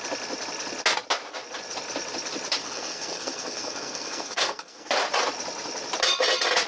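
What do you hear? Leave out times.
Homemade can crusher's two electric motors running steadily with a high whine.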